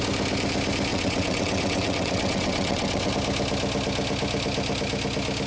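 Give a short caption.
Small inboard yacht engine, typically a diesel, idling steadily with the engine cover off. It gives a loud, even, rapid beat.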